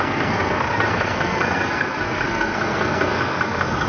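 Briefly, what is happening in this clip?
Peterbilt semi truck's diesel engine running steadily as the truck drives in.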